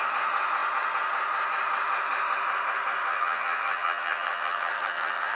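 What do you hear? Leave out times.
Sound decoder of an HO-scale Broadway Limited Paragon 2 SW7 switcher model playing a steady EMD diesel engine sound through its small onboard speaker, the decoder setting the engine sound to match the locomotive's running at speed step 15 of 28.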